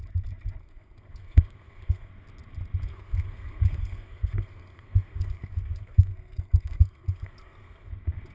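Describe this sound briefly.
Downhill mountain bike descending a rough dirt and rock trail, heard through a rider-mounted action camera: continuous jolting rumble and thumps as the bike and camera bounce over the terrain, with wind buffeting the microphone.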